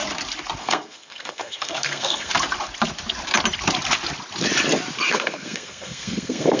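Water splashing onto the floor of a metal boat, then irregular knocks and clatter of a landing net and gear against the hull, with one sharp knock about a second in.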